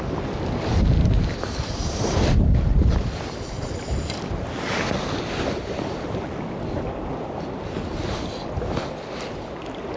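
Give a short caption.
Wind blowing across the microphone over the wash of small choppy waves on a loch.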